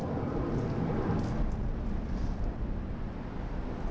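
Loud, steady low rumble of outdoor background noise, with no clear tones or separate events.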